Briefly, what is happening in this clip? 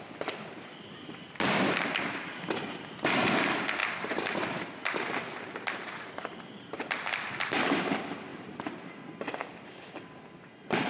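Fireworks going off: repeated sharp bangs, some in quick clusters that crackle and echo, with gaps of fainter pops between them.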